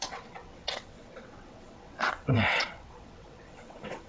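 Plastic latches of a hard waterproof box being worked open and shut, giving a few light clicks and a sharper snap about two seconds in. The latches had been filed down with a Dremel so they now open and close freely.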